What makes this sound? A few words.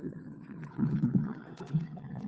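underwater ambience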